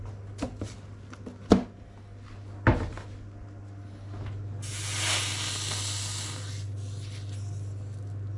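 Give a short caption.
Kitchen handling noises over a steady low hum.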